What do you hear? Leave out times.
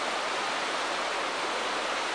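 Steady rushing water: a creek running over rapids and water spilling down the stepped concrete weirs of a fish ladder, an even, unbroken roar.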